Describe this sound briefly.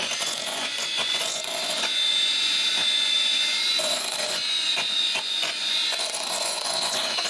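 Electric hand mixer starting up.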